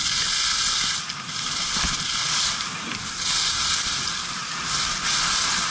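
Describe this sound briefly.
Skis scraping and carving over hard-packed snow on a fast downhill run.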